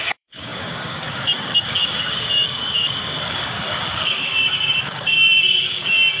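Outdoor din of a milling crowd and motorbikes, with short high tooting tones coming and going from about one and a half seconds in. A brief dropout near the start.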